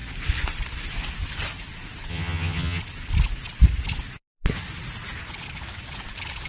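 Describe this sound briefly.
A cricket chirping steadily outdoors at night, a quick even run of short high-pitched chirps.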